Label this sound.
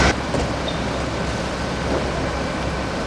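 engine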